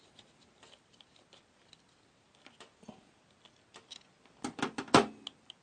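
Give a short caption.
Small metal handling sounds: a multitool, plug parts and small screws clicking and clattering on a stainless steel table.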